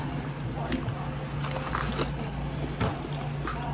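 A man biting and chewing corn on the cob, the kernels giving small wet clicks and crunches, one louder about three seconds in. A steady low hum runs underneath.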